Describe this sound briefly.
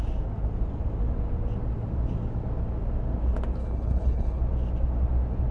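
IVECO truck's diesel engine and tyre noise heard inside the cab while driving: a steady low rumble.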